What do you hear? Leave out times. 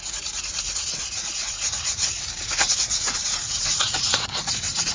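Sandpaper rubbed by hand over a stamped steel car wheel in quick, uneven scratchy strokes, scuffing the old paint matte before priming.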